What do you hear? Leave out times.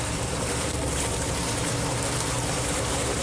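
A fishing party boat's engine running with a steady low hum, under a constant rush of wind and water.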